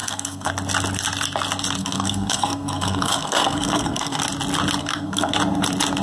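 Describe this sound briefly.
Metallic foil snack pouch crinkling and crackling as it is handled and its seal is peeled open by hand, with many quick irregular crackles.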